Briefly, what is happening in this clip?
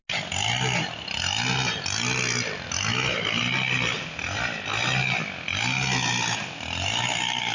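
Petrol brush cutter engine running under load as it trims grass.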